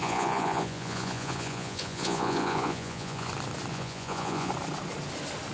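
Domestic cat purring close up while being stroked, the purr swelling three times about two seconds apart, with a few faint clicks.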